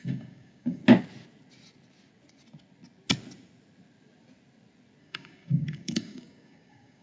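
Handling noise while a charger is plugged back into a device: scattered clicks, knocks and rustles. The loudest group comes about a second in, a single sharp click follows a little past three seconds, and a few more knocks come near the end.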